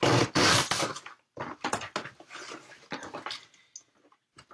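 Box cutter slitting the packing tape on a cardboard box: two or three loud scratchy strokes in the first second, then lighter rustles and taps of the cardboard being handled, dying away after about four seconds.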